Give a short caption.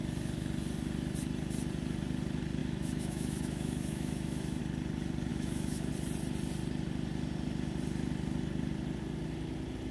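Small engine of a pressure washer running steadily, with the hiss of a water jet spraying a bare Cummins 6BT engine block.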